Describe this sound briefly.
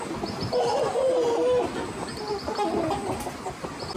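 A flock of chickens clucking.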